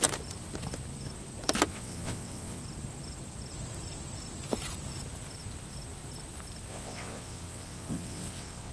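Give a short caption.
Insects chirping steadily in a faint, even pulse.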